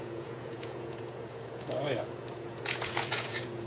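A few sharp clicks and light rattles about three seconds in, as small hard-plastic fishing lures are set down and knock together on a table, over a faint steady hum.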